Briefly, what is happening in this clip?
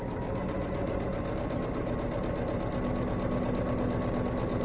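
Domestic electric sewing machine stitching through layered cotton.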